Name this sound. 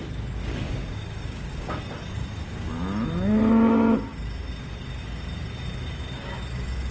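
cow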